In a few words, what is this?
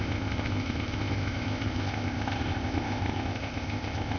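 backhoe engine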